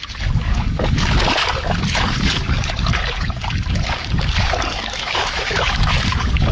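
Shallow muddy water sloshing and splashing as hands and rubber boots churn through it, in many short uneven bursts.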